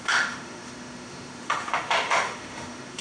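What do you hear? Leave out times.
Screwdriver clicking and scraping as the screws holding the heat sink of a Dell OptiPlex 745 desktop are driven in, with scattered metallic clinks and taps from the heat sink and case.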